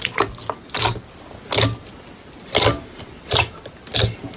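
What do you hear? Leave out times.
Slime being kneaded and squeezed by hand: dense wet crackling and sharp clicks from trapped air popping.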